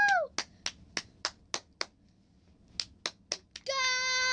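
A child's voice holding a high sung note that ends just after the start, then sharp hand claps at about three a second, a short pause, four more claps, and a lower held sung note near the end.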